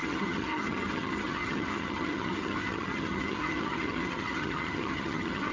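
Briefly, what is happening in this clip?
Aobosi 6L stand mixer running at speed 2, its motor giving a steady hum of constant pitch as the dough hook works flour into an early, dry shaggy dough.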